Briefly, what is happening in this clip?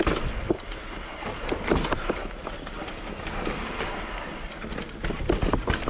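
Downhill mountain bike running over rough dirt trail: wind rushing on the microphone, tyre noise, and frequent short knocks and rattles from the bike over bumps.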